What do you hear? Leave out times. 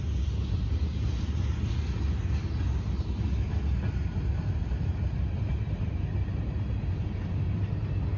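Freight cars of a passing manifest train rolling by: a steady, loud rumble and rattle of steel wheels on the rails.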